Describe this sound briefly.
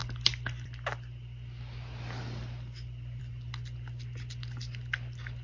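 Domestic cat eating food off a spoon: faint, irregular small clicks of licking and chewing throughout, over a steady low hum.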